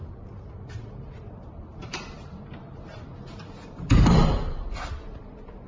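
A few light knocks and clicks, then one loud, deep thump about four seconds in, followed by a smaller knock, as of a wooden door or something solid being bumped.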